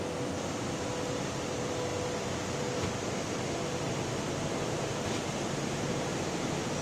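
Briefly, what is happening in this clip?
Steady drone of running machinery or a fan.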